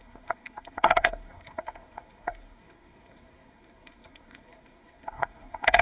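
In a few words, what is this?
speargun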